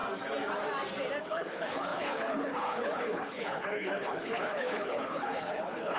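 Several people talking over one another, overlapping chatter of voices in a large room.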